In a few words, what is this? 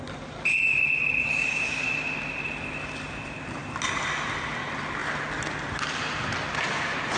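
ice rink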